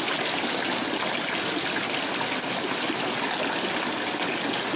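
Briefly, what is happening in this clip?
Spring water running steadily from two plastic pipes into overflowing buckets, splashing and trickling onto a metal drain grating.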